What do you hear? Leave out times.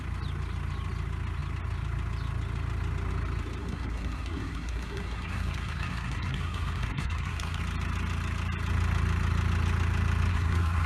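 Branson 5025C compact tractor's diesel engine running steadily as the tractor drives up, getting louder in two steps as it comes close.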